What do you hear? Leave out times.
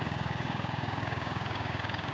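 V-22 Osprey tiltrotor's twin turboshaft engines and rotors running, a steady low drone.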